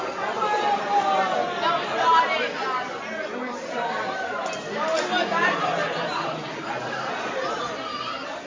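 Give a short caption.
Crowd chatter: many people talking at once around tables in a room, their overlapping conversations blending into a steady babble with no single voice standing out.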